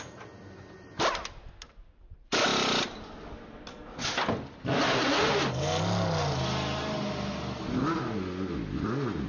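Pit-lane sounds of endurance racing cars: sharp clicks and a few short, loud bursts of noise, then from about halfway a race car engine revving, its pitch rising and falling several times.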